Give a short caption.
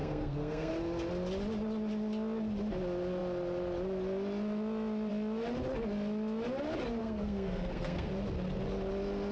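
Skoda Fabia Super 1600 rallycross car's 1.6-litre four-cylinder engine at racing revs, heard from inside the cockpit. Its pitch climbs and drops again and again through gear changes and lifts, with loud tyre and surface noise underneath.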